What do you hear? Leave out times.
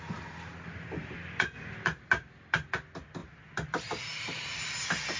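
A run of sharp knocks as a hand tool strikes a timber wall frame.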